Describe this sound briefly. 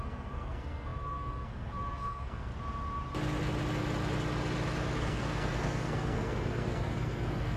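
An engine idles steadily.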